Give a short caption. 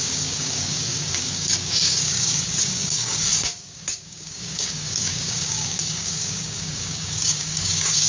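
Tomatoes, onion and garlic sizzling with miso paste in a hot metal wok while a metal spoon stirs and scrapes the pan.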